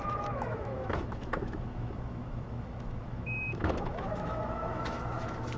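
2018 Mazda CX-5 power liftgate working. The electric motor's whine winds down and stops as the tailgate finishes closing, followed by a sharp latch click about a second in. About three and a half seconds in there is a short beep and a click as it unlatches, then the motor whines again as the liftgate rises to its set opening height.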